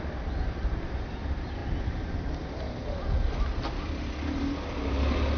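Wind buffeting the microphone as a low rumble, over a faint steady drone of distant engines or machinery.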